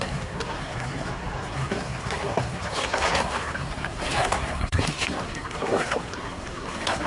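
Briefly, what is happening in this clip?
Small waves lapping at the rocky reservoir shore.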